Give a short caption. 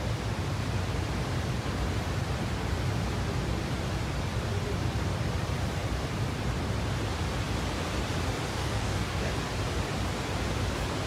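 Roar of the Horseshoe Falls heard from the rock tunnel behind it: a loud, steady rush of falling water with a deep rumble underneath.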